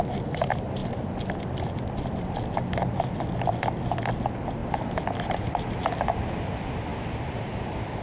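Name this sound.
camera rig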